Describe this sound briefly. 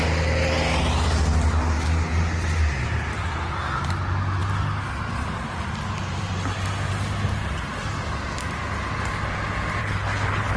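Street traffic.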